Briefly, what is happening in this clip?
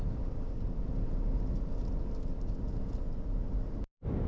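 Steady road and engine noise inside a moving car's cabin, cruising on a motorway.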